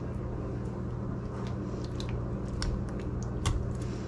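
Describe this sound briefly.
Wire whisk stirring soft cheese into a thick white sauce in a metal saucepan: soft wet squelching, with a few light ticks of the whisk against the pan, over a steady low hum.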